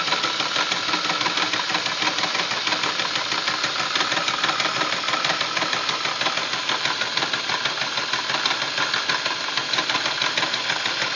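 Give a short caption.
A LEGO V-twin engine model driven by an electric motor, with its plastic pistons and gears clattering rapidly and a steady whine.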